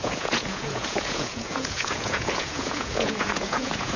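Footsteps of a group of people walking on a dirt path: many irregular, overlapping short steps.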